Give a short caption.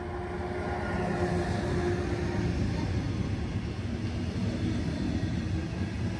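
A metronom double-deck regional train passing close on the near track.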